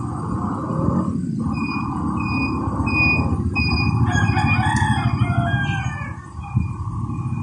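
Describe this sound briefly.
A bird calls in the background.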